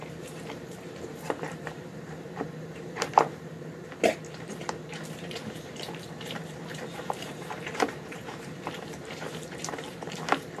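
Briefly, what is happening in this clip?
A dog eating wet, sloppy food (chicken, brown rice, egg and vegetables) from a plastic bowl: irregular wet smacking, chewing and lapping.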